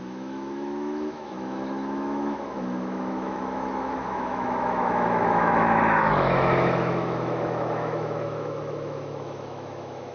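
Kawasaki Ninja 650R parallel-twin with a custom quiet "stealth" exhaust accelerating toward the listener, its engine pitch climbing and then dropping at two upshifts. It then runs at a steady pitch, passes about six seconds in with a drop in pitch, and fades away.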